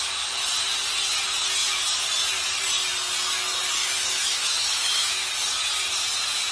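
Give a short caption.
Angle grinder running against steel: a steady grinding hiss with a thin motor whine that wavers slightly.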